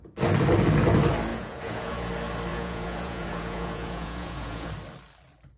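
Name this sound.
power ratchet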